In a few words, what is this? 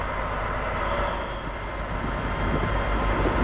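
truck engine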